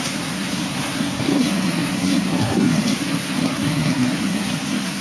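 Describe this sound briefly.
Thunderstorm.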